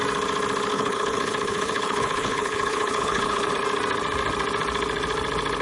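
Model double-acting slide-valve steam engine running fast and steady: a rapid, even beat over a steady whine. Near the end the sound drops away as a hand moves the Stephenson's link reversing lever.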